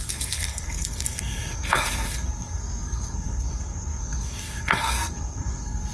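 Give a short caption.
A knife cutting lemon on a wooden cutting board.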